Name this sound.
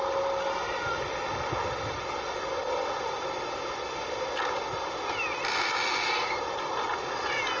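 gate latch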